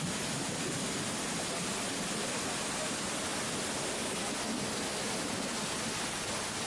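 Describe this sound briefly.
Water-jet cutting machine's high-pressure jet hissing, a steady loud hiss.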